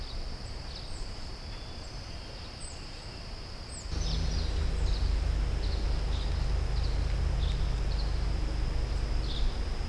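Steady high-pitched insect buzz with short chirps over it. From about four seconds in, a low rumble joins it.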